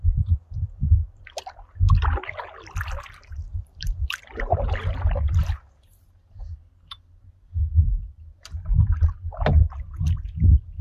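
Canoe paddles dipping and pulling through calm river water, with two stretches of splashing and dripping as blades stroke and lift out. Dull low thumps come and go throughout.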